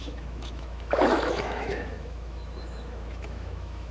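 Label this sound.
fish splash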